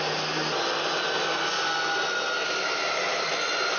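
Evolution dry-cut metal chop saw running and cutting through quarter-inch steel flat bar: a steady whirring hiss with a faint whine. Its carbide-tipped blade cuts cold rather than grinding like an abrasive saw.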